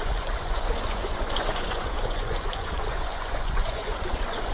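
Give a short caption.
Steady rushing water of a waterfall: an even wash of noise with a heavy low rumble.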